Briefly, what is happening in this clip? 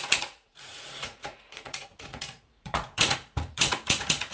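Deutsche Underwood portable typewriter being typed on: rapid runs of typebars striking the platen.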